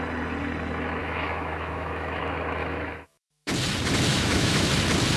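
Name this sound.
drone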